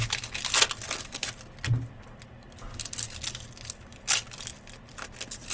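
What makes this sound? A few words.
card packaging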